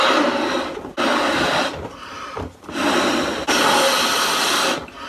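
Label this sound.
balloon inflating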